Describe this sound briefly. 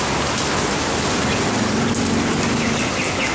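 Light rain falling on garden foliage: a faint, steady hiss with scattered small drip ticks.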